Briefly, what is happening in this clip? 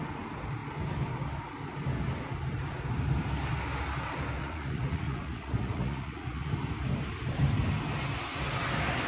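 Road noise from a car being driven: a steady low rumble of engine and tyres, with a rushing hiss of wind that swells and fades several times.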